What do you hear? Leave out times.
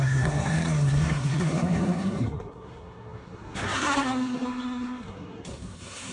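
GT3 race car engines pulling away down a pit lane. First a McLaren 720S GT3's twin-turbo V8 accelerates away.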